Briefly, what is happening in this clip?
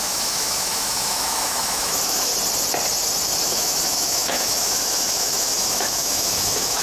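A steady, high-pitched chorus of insects chirring outdoors.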